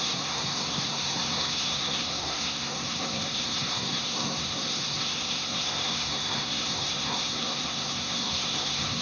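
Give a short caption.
Horizontal band sawmill running and cutting through a teak log: a steady hissing saw noise over a constant hum from the drive.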